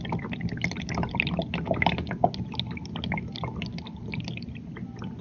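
Water dripping and splashing irregularly inside a GE dishwasher, the drops thinning out and fading toward the end.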